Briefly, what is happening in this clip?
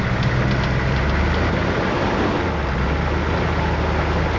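HMMWV's V8 diesel engine running on minimal throttle as the truck crawls over rough off-road ground, its revs rising and falling.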